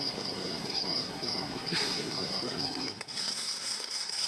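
Plastic fish bags rustling and crinkling as they are handled, louder from about three seconds in, over a steady low hum and a faint, high chirping tone that pulses on and off.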